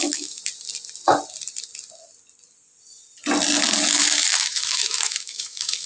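Small fried mourala fish being turned in a hot kadai of spiced onions with a metal spatula: a crackling sizzle with spatula scrapes that starts after a brief near-silent gap about halfway through and then fades.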